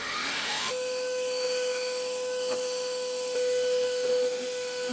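Cordless handheld car vacuum cleaner starting up with a rising whine over the first second, then running steadily as its crevice nozzle works along the centre console tray. A few light knocks of the nozzle against the plastic sound through it.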